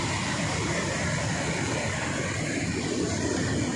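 Sea waves washing over and breaking among large shoreline boulders: a steady rushing noise.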